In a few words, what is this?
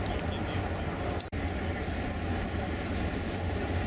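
rumble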